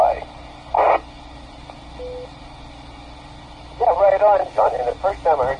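Speech received over VHF and heard through the QYT KT-WP12 radio's speaker, thin and narrow-band like a two-way radio. A short pause with hiss and a brief faint tone about one and a half seconds in, then the talk resumes near three and a half seconds in.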